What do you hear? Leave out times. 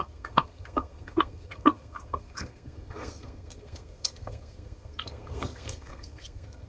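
A Shiba Inu licking food off a wooden cutting board and chewing, making faint wet tongue laps and mouth smacks.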